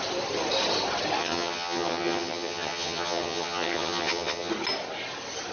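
Metal spatula and ladle clinking and scraping on a hot flat-top griddle: a few sharp clicks over a steady sizzle.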